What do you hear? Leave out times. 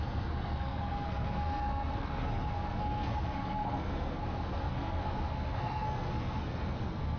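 Heavy road traffic heard from a moving vehicle alongside container trucks: steady tyre and engine noise.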